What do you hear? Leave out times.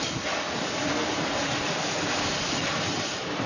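Steady, loud machinery noise on a wire-rack production floor, with a few faint clinks of metal wire baskets being handled.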